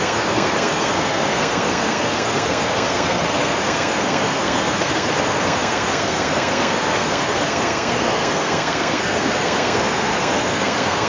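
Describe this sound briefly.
Rushing water of a rocky mountain stream running over boulders and riffles, a steady even rush.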